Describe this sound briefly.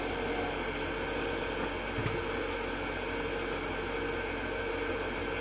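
Wood lathe running at a steady speed with an even hum, spinning a small wooden bell ornament while a guitar-string wire burner is held against it to burn decorative lines.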